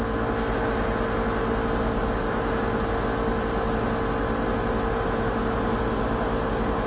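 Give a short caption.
Old Trane commercial air-conditioning unit running with a steady mechanical hum made of several fixed tones.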